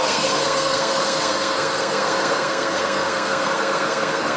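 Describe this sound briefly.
Milling machine spindle motor switched on, starting abruptly and running steadily at low spindle speed with a whine of several steady tones over a hiss.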